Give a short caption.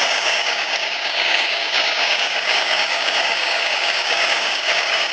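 Train running at speed through a rail tunnel: a steady, loud rushing noise of wheels on rails and moving air, closed in by the tunnel walls.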